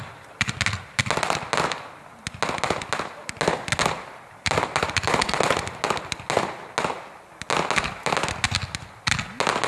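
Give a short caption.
Aerial fireworks display: a steady string of sharp bangs at irregular spacing as shells and comets burst overhead.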